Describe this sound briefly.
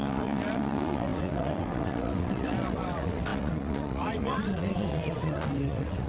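Two drag-racing cars launching off the line and accelerating hard down the strip, their engines revving up through the gears.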